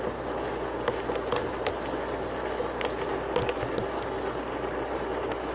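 Aquarium hang-on-back filters running: a steady wash of falling, churning water, broken by a few sharp clicks, the loudest about three seconds in.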